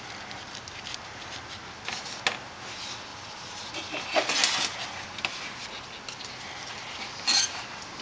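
Light handling sounds: a few scattered clicks and rustles of wires, high-temperature wire sleeving and a burner nozzle line assembly being worked by hand on a steel workbench, the sharpest click about two seconds in.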